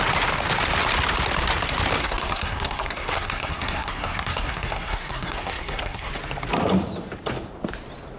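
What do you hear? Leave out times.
Horse-drawn carriage on cobblestones.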